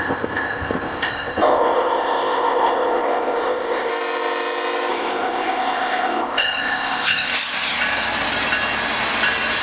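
Canadian Pacific ES44AC locomotive's horn sounding one long blast of about five seconds, a chord of several notes. A crossing bell dings steadily throughout, and once the horn stops the train's running noise rises as the lead locomotive reaches the crossing.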